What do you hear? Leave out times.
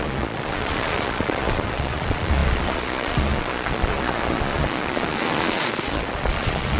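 Sea surf washing against a rocky shore, with wind buffeting the microphone in uneven gusts.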